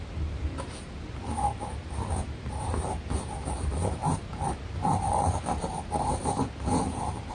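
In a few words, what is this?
pencil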